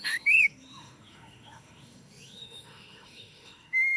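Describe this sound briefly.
Oriental magpie-robin singing loudly, a fast string of whistled notes sliding up and down mixed with harsh rasping notes.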